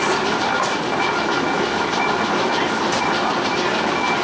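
1887 Eickhoff hot-bulb hit-and-miss stationary engine running, a steady mechanical clatter of rapid ticks and knocks.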